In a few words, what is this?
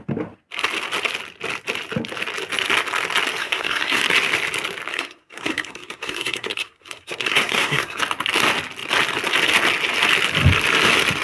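plastic wrap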